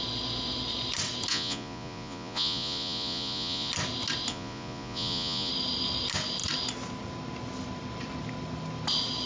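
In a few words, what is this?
micro welder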